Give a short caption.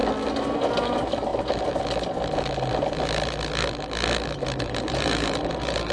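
Honda CRX rally car's engine heard from inside the cabin at speed, its pitch rising and falling through gear changes, with stones and gravel clicking against the body.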